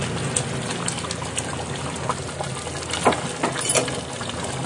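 Herbal curry simmering in a clay pot over a wood fire: a faint steady bubbling hiss, with a few soft clicks in the middle.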